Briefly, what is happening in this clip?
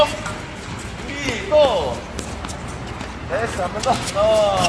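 Tennis balls struck by rackets and bouncing on a hard court during a feeding drill, short sharp hits scattered through, under near-continuous shouted calls from the coach and players.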